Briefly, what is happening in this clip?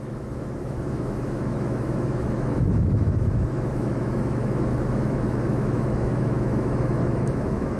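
A steady low hum that grows slowly louder, typical of the electrical hum and background noise of an old film or tape recording.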